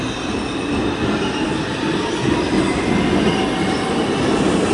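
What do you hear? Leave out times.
New York City subway train running through the station.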